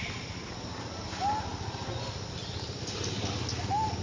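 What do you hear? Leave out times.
Outdoor ambience with a few short animal calls.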